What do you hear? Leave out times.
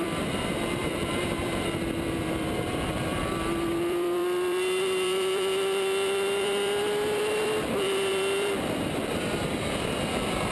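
Sport motorcycle engine at full throttle, heard from a camera mounted on the bike.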